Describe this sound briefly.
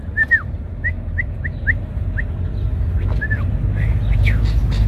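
Kangal puppy whimpering.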